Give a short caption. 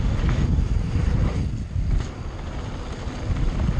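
Wind buffeting the microphone of a helmet camera on a mountain bike riding fast down a dirt trail: a loud, gusty low rush.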